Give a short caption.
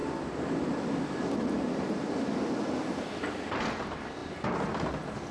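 A pallet truck being pulled with a loaded pallet out of a trailer: the wheels rumble and rattle over the floor.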